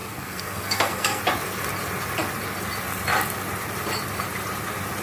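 Tomatoes, onions and garlic cooking in a metal pot with a faint, steady sizzle, with a few light clicks and taps scattered through the first four seconds.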